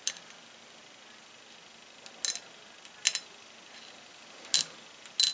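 Small neodymium bar magnet hanging on a strip, clicking sharply as it snaps onto and taps against meteorite stones, about six clicks in all.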